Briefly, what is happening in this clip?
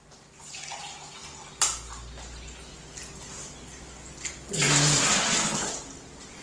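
Water being poured into a container in several splashing bursts.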